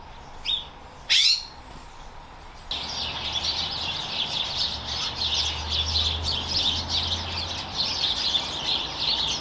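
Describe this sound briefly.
A flock of house sparrows chirping.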